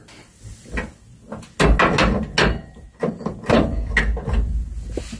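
Knocks, clunks and rustling from someone getting up and moving around inside a pickup-truck camper shell. A cluster of sharp knocks comes about two to two and a half seconds in, with a few more and lighter handling after.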